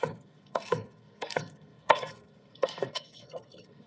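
Chef's knife cutting grilled cactus paddles (nopales) into strips on a wooden cutting board: a series of light knocks of the blade on the board, some in quick pairs.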